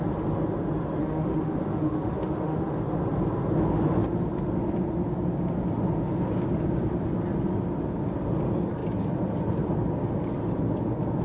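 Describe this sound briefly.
Steady road noise heard from inside a car's cabin while driving at a constant speed on a paved highway: engine hum and tyre noise, with no change in pace.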